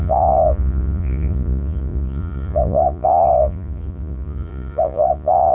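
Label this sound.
dove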